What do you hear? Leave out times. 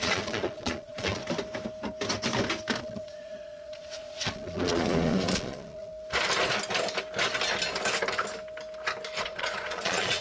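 Clattering, knocking and rustling as things are pulled out of and moved around a kitchen cabinet, in bursts with pauses between, over a steady tone held at one pitch throughout.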